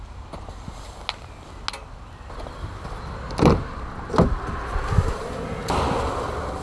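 Rear door of a Cupra Leon hatchback being opened by hand: a loud latch clunk about three and a half seconds in, a second knock just after, then a soft rustle as the door swings open. Two sharp faint clicks come earlier.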